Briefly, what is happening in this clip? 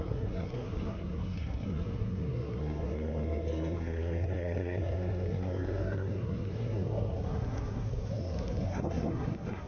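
Cruiser motorcycle engine running at road speed.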